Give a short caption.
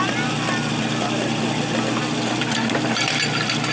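Portable fire pump's engine running steadily while metal hose couplings clack against it.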